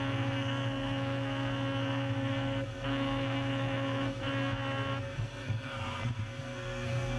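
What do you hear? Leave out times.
Stumpmonster, a 400+ hp low-ground-pressure tracked stump destroyer, running with a steady engine drone and hum.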